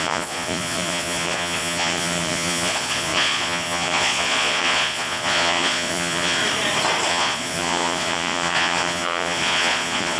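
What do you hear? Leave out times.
Metal tie-down chains and hooks clanking and knocking again and again as cargo is chained down, over a loud steady machinery noise.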